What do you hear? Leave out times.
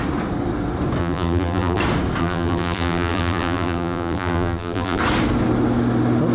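Sectional garage door being handled: scattered knocks and clicks.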